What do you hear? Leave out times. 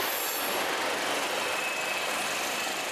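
Czech Railways class 242 electric locomotive and its passenger coaches rolling past close by: a steady rumble and clatter of wheels on rail, with several brief high squeals from the wheels.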